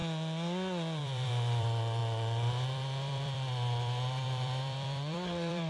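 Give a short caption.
Chainsaw cutting through a large felled pine log, the engine held at high revs throughout. Its pitch sags and recovers as the chain loads up in the wood.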